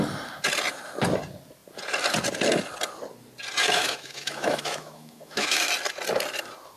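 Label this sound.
gravel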